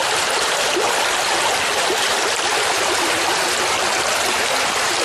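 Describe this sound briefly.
Flowing stream water: a steady, even rush that never breaks or changes.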